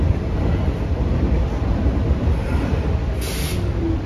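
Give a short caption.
Vintage New York City subway train running on the rails with a steady, loud rumble.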